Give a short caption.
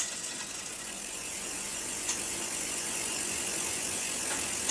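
Mountain bike drivetrain being worked by hand.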